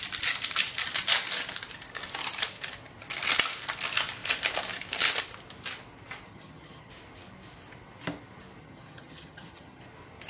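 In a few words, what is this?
booster pack wrapper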